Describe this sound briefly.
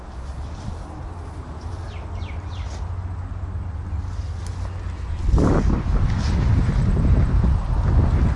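Footsteps on orchard grass with scattered knocks and rustles, over a steady low rumble of wind or handling on the microphone.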